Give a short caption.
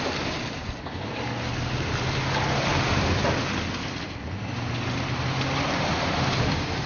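A motor vehicle's engine running under a loud rushing noise.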